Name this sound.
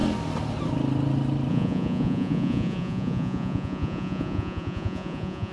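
motorcycle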